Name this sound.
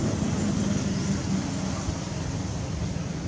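vehicle engine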